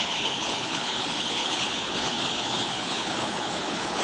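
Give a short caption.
Several go-kart engines running and revving as the karts lap an indoor track hall, a steady loud din whose pitch keeps rising and falling.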